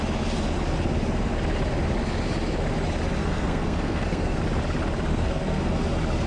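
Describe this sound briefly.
US Navy MH-60 Seahawk helicopter running on a carrier deck, its turbines and main rotor giving a loud, steady low thrum under a rushing hiss.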